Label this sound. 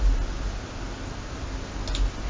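computer mouse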